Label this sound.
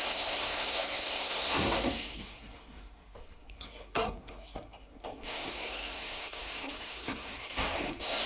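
compressed air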